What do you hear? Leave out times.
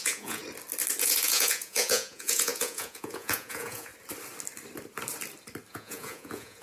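Packing tape tearing and crinkling, and a cardboard box rustling, as a heavily taped package is worked open with a pen.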